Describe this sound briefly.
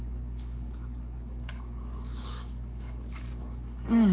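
A person chewing a mouthful of loaded fries with faint wet mouth clicks.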